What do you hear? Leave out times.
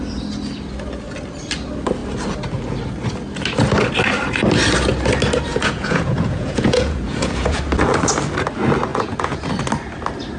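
Cardboard packaging being handled and folded shut.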